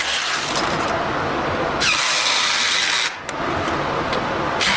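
Corded hammer drill boring into the concrete slab through a wooden bottom plate to take Tapcon anchors, with a brief stop a little past three seconds in.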